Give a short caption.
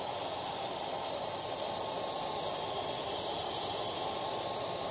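Hair dryer blowing with a steady hiss and a faint, constant whine.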